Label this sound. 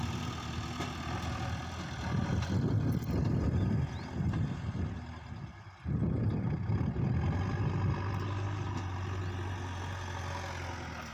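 backhoe loader engine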